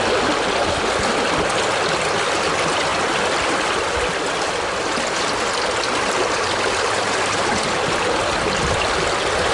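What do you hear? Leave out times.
A jungle stream flowing steadily, with an even rush of running water.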